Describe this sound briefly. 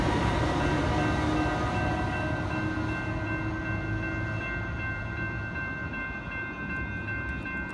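Amtrak push-pull passenger train passing.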